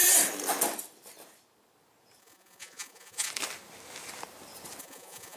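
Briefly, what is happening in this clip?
HPI Savage X 4.6 nitro monster truck's 4.6 cc engine revving as the truck drives hard past close by, its pitch rising and falling.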